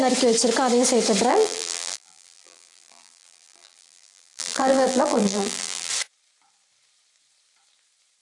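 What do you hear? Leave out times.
A spatula stirring chopped onions, green chillies and curry leaves in sizzling oil in a kadai, scraping against the pan as it sautés them.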